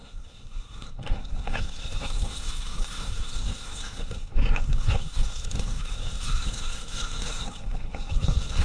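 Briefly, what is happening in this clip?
Skis scraping and carving over a groomed snow piste during a fast run, with sharp clicks of the edges and wind buffeting the microphone.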